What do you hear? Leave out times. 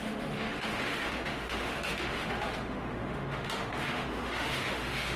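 Vinyl marble contact paper rustling and crackling as it is unrolled and pressed down onto a countertop, with many small irregular crackles.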